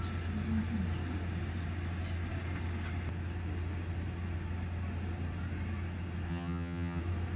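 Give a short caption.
A steady low machinery hum.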